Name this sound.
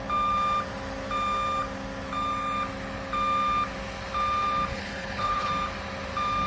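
gantry alarm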